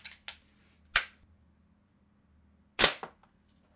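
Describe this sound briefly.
Crosman 1377c multi-pump .177 air pistol being fired.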